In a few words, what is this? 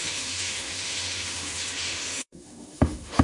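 shower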